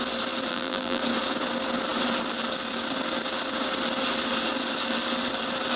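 Steady hiss of a stick-welding (MMA) arc from a 2.5 mm E7018 basic-coated electrode laying a second pass in the vertical-up (PF) position.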